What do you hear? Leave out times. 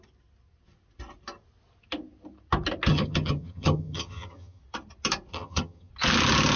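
Cordless impact wrench run in several short bursts on the bolts of a truck driveshaft's carrier bearing mount.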